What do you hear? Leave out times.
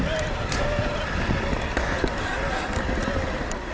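Electric mountain bike rolling along a dirt singletrack: steady tyre and wind noise with frequent clicks and rattles from the bike over the rough trail.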